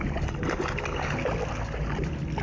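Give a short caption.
Wind buffeting the microphone, with water splashing as a hooked bluefish thrashes at the surface while being landed.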